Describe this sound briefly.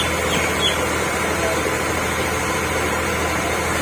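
A small motorboat's engine running steadily as the boat cruises, a low even hum under a haze of noise.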